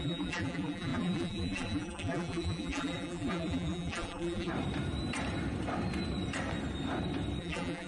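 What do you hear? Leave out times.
SJ190 automatic four-row wet wipe packaging machine running, turning out alcohol prep pad sachets.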